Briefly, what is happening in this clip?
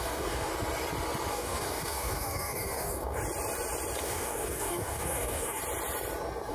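Remote-control toy excavator working its arm, bucket and swing: a steady motor and gear whir whose pitch shifts each time a different motion starts or stops.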